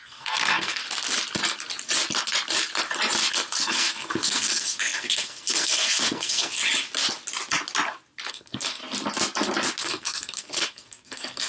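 Packing tape being picked at with fingernails and peeled off a cardboard box: irregular crackling, scratching and ripping that stops briefly about eight seconds in.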